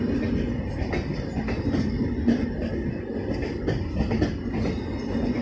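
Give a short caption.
Coaches of an express train rolling past close by with a steady rumble and wheel clatter.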